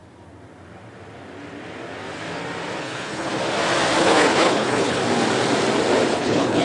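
A pack of dirt late model race cars' V8 engines, faint at first and growing steadily louder over about four seconds as the field comes closer, then running past at full throttle as a dense mix of engine notes.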